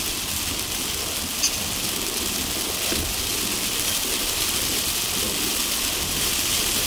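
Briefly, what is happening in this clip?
Heavy rain hissing steadily over the low rumble of a car driving on a highway.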